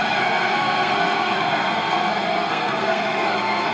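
Large arena crowd making a steady roar of noise, heard through a TV speaker.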